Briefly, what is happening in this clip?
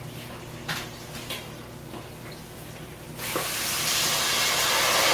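Pork leg deep-frying in a pot of hot oil for crispy pata: a steady sizzle with scattered pops and crackles.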